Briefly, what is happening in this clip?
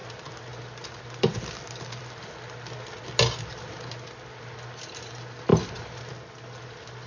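Pancit noodles sizzling faintly in a large stainless-steel pot as they are tossed and mixed.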